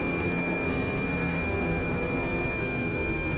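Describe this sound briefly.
Electric motor and propeller of an FPV Raptor RC plane, heard from its onboard camera, running steadily with wind noise.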